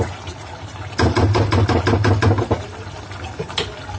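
A spoon stirring chicken curry in a cooking pot, knocking and scraping against the pot about ten times in quick succession from about a second in, then once more near the end, over a low steady hum.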